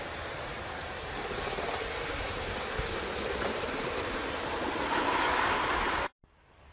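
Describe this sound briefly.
Live steam model locomotive running on garden-railway track, its running sound growing steadily louder as it approaches.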